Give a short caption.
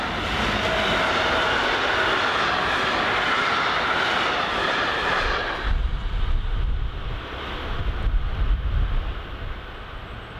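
Intermodal freight train's container wagons rolling past on the rails: steady rolling noise with a ringing tone that comes and goes.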